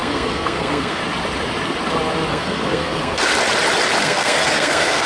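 Shallow rocky creek flowing over stones, a steady rush of water that gets suddenly louder about three seconds in.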